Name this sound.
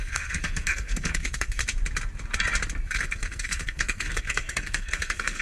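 boat engine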